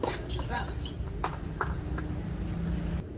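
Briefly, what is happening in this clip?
Tennis ball struck by rackets and bouncing on a hard court in a rally.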